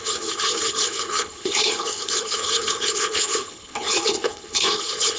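Onion-tomato spice masala sizzling in a pressure cooker while a steel spoon stirs it, scraping stroke after stroke against the pot's sides and bottom as the masala is fried.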